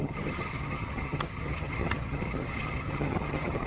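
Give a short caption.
Steady loud rush of wind buffeting the microphone of a camera on a moving bicycle, with road noise underneath and a thin steady high tone running through it.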